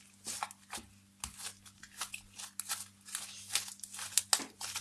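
Hands kneading modelling clay into a white shaving-foam and glue slime: irregular small crackles and squelches, over a faint steady low hum.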